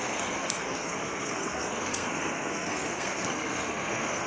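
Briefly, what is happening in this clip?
Heavy rain falling steadily and splashing on a paved courtyard: a dense, even hiss with scattered sharper drop ticks.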